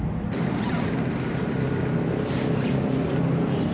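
Honda CT125 Hunter Cub's air-cooled single-cylinder engine idling steadily.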